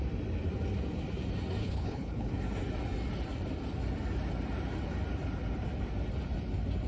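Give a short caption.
Freight train of tank cars rolling past at close range: steady, unbroken noise of steel wheels running on the rails.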